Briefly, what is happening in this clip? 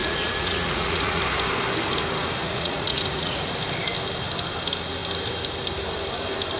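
Outdoor tree-canopy ambience: a steady, pulsing insect buzz with many brief, high, falling chirps from small birds scattered throughout.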